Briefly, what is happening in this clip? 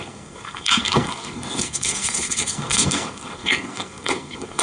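Close-miked chewing of a crusty ciabatta breakfast sandwich: soft crunching and wet mouth clicks, with a few louder mouth noises.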